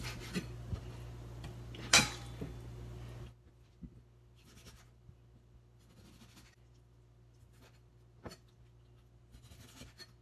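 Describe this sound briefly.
Kitchen knife slicing chicken gizzards on a plastic cutting board: soft cuts and light knocks of the blade on the board.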